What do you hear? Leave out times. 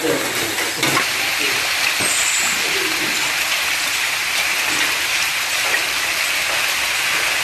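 Outdoor forest ambience.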